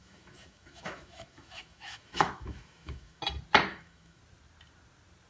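Chef's knife cutting through a cantaloupe on a wooden cutting board: a run of short crunching cuts and knocks, the two sharpest about two and a half and three and a half seconds in.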